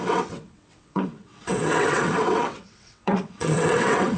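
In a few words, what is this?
hand plane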